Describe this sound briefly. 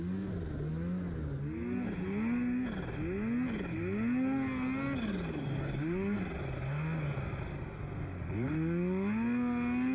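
Snowmobile engine revving up and down again and again as the sled plows through deep powder, with several long high-rev pulls.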